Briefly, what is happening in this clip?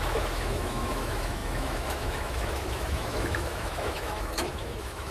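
Water lapping and trickling against the hull of a slowly moving boat, over a steady low rumble, with a few faint ticks.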